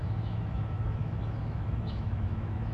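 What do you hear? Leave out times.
Outdoor backyard ambience: scattered short bird chirps over a low steady rumble.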